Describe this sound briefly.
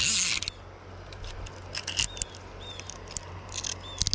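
Fly reel's click-and-pawl ratchet buzzing in short bursts as line is wound in.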